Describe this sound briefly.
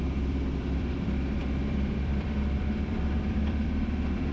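Car being driven, heard from inside the cabin: a steady engine drone under even road and tyre noise, with the body vibrating.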